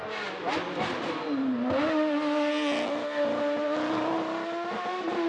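A competition car's engine running hard on a hillclimb, with a few sharp cracks in the first second or so. The revs drop about two seconds in, then climb steadily as it accelerates.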